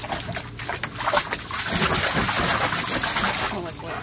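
A German Shepherd pawing and splashing water in a plastic kiddie pool. The splashing builds and is loudest in the second half, dying away near the end.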